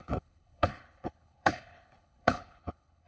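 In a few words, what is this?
axe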